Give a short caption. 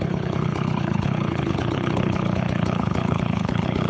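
A Jonsereds 1020 two-stroke chainsaw being pull-started.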